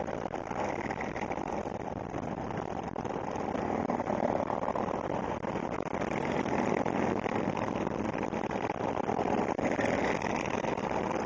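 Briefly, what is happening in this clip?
Steady engine and road noise of vehicles travelling at highway speed, with motorcycles riding alongside.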